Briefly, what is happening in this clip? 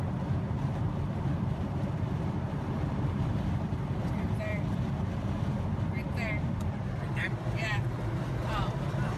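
Steady road noise inside a car cabin at highway speed: a constant low rumble of tyres and engine.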